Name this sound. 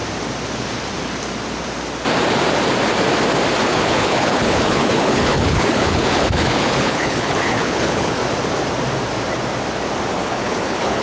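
wind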